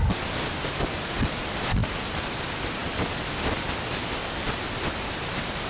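Loud, steady static hiss with a few short crackles, one near the start and one about two seconds in.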